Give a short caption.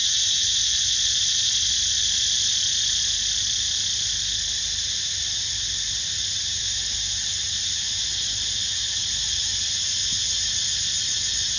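A steady, high-pitched chorus of insects buzzing without a break, with a faint low rumble underneath.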